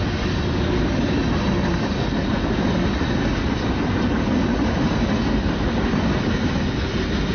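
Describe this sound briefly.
Freight train flatcars loaded with military vehicles rolling past close by: a steady, loud noise of steel wheels running on the rails.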